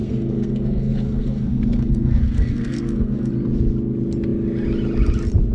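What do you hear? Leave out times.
Boat motor running steadily, a low hum of several steady tones, with scattered light clicks and taps over it.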